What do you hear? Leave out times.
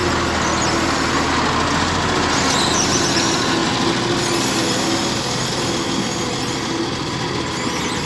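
Diesel engine of a loaded dump truck pulling away over dirt, its drone growing quieter as the truck moves off.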